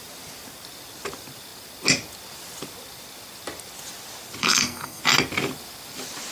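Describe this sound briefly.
Metal parts of a 1950s GM Eaton limited slip differential clicking and clinking as the steel spacer block and gears are fitted and shifted inside the differential case. The clicks are scattered.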